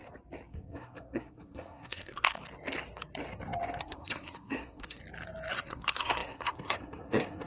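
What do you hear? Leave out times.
Close-up eating of crispy snacks, a rolled wafer and crinkle-cut potato chips: crisp bites and crunchy chewing in clusters of sharp crackles between quieter chewing.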